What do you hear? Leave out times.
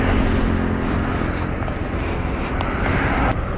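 Road traffic on a highway passing close by.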